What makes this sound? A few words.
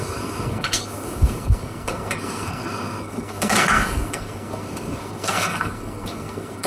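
ladle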